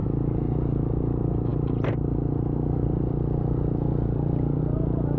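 Motorcycle engine running steadily at low road speed, heard from the rider's seat, with one sharp click about two seconds in.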